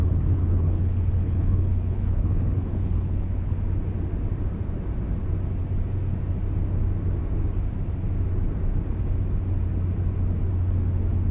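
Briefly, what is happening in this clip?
Steady in-cabin driving noise of a car cruising at highway speed: a constant low drone from the engine and the tyres on the road.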